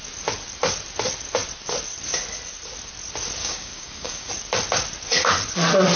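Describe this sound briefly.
A run of faint, irregular clicks and taps.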